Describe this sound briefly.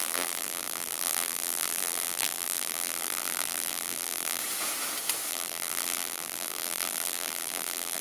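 Waterfall rushing steadily.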